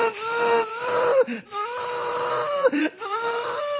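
A man imitating a dentist's drill with his voice: a steady, buzzing whine in three long stretches, with short breaks about a second and a half and three seconds in.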